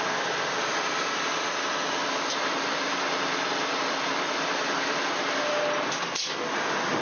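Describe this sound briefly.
Acme-Gridley RA6 six-spindle automatic screw machine running under power.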